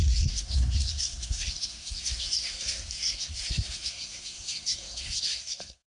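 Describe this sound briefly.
Small birds chirping and twittering continuously.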